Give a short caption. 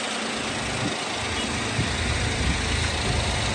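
Honda Acty mini truck's small three-cylinder engine idling steadily.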